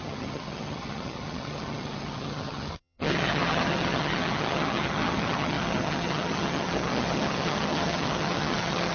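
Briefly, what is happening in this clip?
A waterfall pouring into a rock pool makes a steady rush of water.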